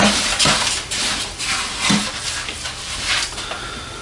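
Steel trowel scraping and scooping a stiff, drier mortar mix inside a plastic bucket: a handful of short, irregular scrapes.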